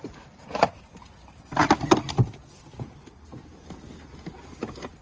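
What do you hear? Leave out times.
Irregular knocks and clunks of objects being handled and moved in a pickup's rear cab.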